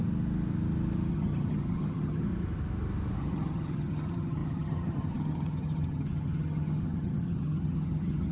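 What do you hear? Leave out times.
ATV engine running under way, its pitch rising and falling as the throttle is opened and eased.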